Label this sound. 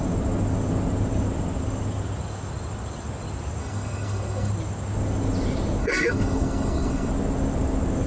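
sob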